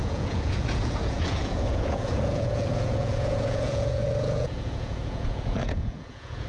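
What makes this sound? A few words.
motorcycle engine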